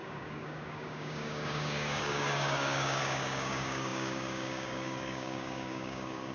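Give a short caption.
Airbus A320-200 jet engines during the landing rollout.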